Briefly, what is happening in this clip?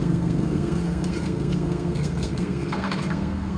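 Steady hum of a motor vehicle engine, slowly fading, with a few light clinks of a metal utensil against the kue balok molds.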